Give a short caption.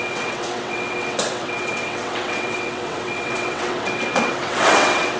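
Large commercial kettle popcorn popper's load/dump alarm sounding a high, evenly repeated beep over the machine's steady hum: the signal that the batch has finished and the kettle is ready to be dumped.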